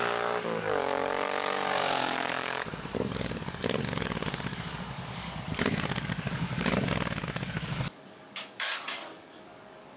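Suzuki Boulevard M109's V-twin engine running through a stainless 2-into-1 exhaust, a real deep V-twin sound, with several throttle revs, the strongest about five and a half and six and a half seconds in. The engine sound stops abruptly about eight seconds in, leaving a faint steady hum and a few clicks.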